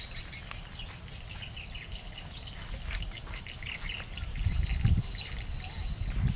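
Small birds chirping repeatedly in quick high notes, with a low rumble coming in during the second half.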